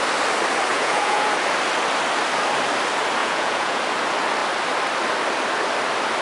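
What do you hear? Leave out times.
A rocky mountain creek rushing over stones and small cascades, a steady even sound of running water.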